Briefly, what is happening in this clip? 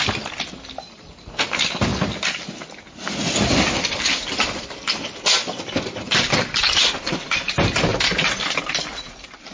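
Pieces of natural stone cladding clattering as they are thrown off a truck bed onto a pile, an irregular run of stone-on-stone clinks and knocks with denser bursts of clatter where several pieces land at once.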